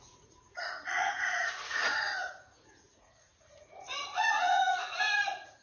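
A rooster crowing twice, one crow about half a second in and a second a few seconds later, each lasting a couple of seconds.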